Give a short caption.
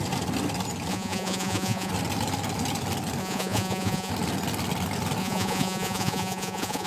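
Dragster engine idling loudly with a steady, lumpy note.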